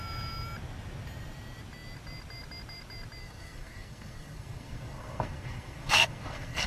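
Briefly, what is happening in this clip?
Paragliding variometer beeping.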